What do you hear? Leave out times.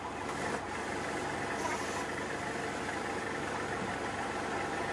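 Steady mechanical hum of a running motor, with several held tones over a low drone and no change in level.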